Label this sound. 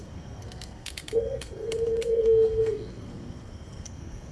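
dove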